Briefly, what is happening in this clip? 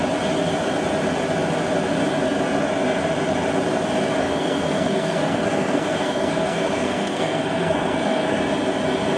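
Hand-held gas torch burning steadily.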